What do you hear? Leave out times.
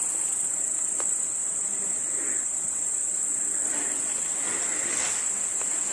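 A faint, steady, high-pitched chorus of grasshoppers chirring in meadow grass.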